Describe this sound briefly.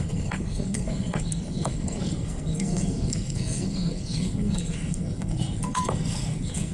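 Sharp taps and clicks of fingers and mushroom pieces against a steel bowl as mushrooms are torn into it.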